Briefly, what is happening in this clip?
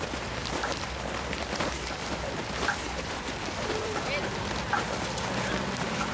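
Cars driving past on a snow-covered street.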